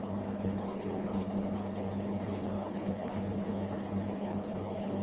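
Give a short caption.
Steady low hum of a running electrical appliance in a small room, with a faint pulsing underneath and a few faint light clicks.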